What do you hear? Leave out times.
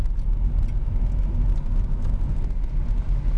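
A car driving into a shallow ford, heard from inside the cabin as a steady low rumble.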